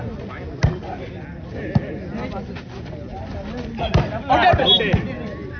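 A short referee's whistle blast, then the volleyball served with a sharp smack about a second later. Near the end come three quick hits of the ball in play, amid shouting from players and spectators.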